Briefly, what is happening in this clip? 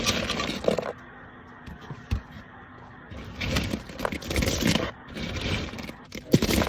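Dry kyara agarwood chips poured out of a clear jar onto a hard surface.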